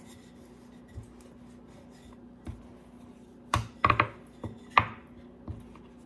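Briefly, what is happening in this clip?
Wooden rolling pin rolling bun dough flat on a wooden board, with scattered wood-on-wood knocks.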